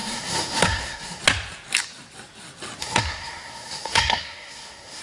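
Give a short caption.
Firewood being chopped into kindling on a wooden stump.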